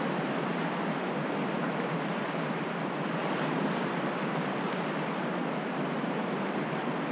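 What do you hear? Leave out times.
Whitewater rapids rushing and churning steadily around an inflatable raft.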